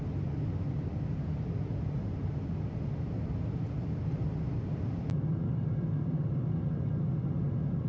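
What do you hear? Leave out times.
Steady cabin roar of a Boeing 777-300ER in cruise, heard from inside the economy cabin: the deep rush of its GE90 engines and the airflow over the fuselage. Its tone shifts slightly a few times.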